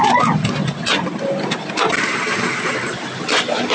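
Metal tongs clicking and scraping against a large metal wok while tossing stir-fried noodles, with scattered sharp clicks and a soft hiss in the middle.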